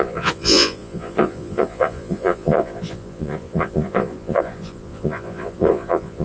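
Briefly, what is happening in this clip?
Pen writing on a paper worksheet: a quick, irregular run of short scratchy strokes as words are handwritten.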